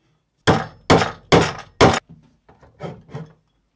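Homemade steel claw hammer driving a nail into a pine block: four sharp blows about half a second apart, each ringing briefly, followed by two quieter knocks.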